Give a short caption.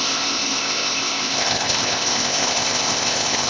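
Maktek KF 25L Vario bench milling machine taking a facing cut with a single-insert fly cutter on a metal block, spindle motor and cutting noise running steadily.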